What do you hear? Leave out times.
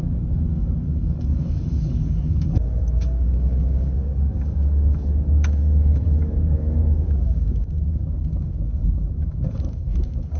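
Car driving, heard from inside the cabin: a steady low rumble of engine and tyres on the road.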